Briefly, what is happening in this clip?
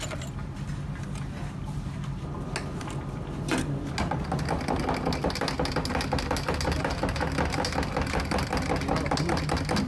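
A metal spoon striking a block of ice, giving scattered sharp knocks.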